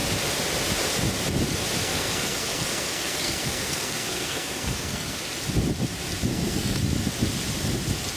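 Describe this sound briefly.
Wind buffeting the camera microphone, an uneven low rumble that swells and eases.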